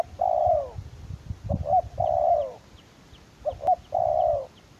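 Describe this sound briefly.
Spotted dove (terkukur) cooing over and over in short phrases with pauses between them.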